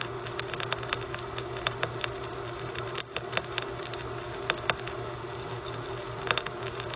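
A machine-driven 3/16 in left-hand drill bit cutting into a broken steel bolt: a steady motor hum with irregular sharp ticks and crackles as the bit cuts and chips break. The bit keeps drilling into the bolt instead of catching it and backing it out.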